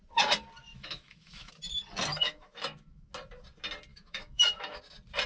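An irregular string of sharp clicks, knocks and light metallic rattles, about a dozen over the few seconds, from hands working at a small sheet-metal wood stove, the sounds of tending the fire.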